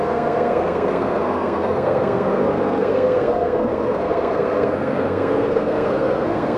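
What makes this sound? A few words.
bus engine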